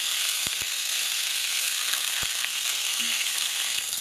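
Salmon fillets frying in well-heated oil in a frying pan: a steady sizzle, with a few sharp pops in the first half.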